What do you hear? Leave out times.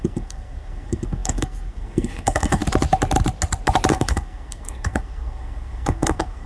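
Typing on a computer keyboard.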